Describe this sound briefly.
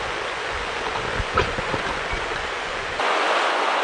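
Shallow river flowing steadily over cobbles.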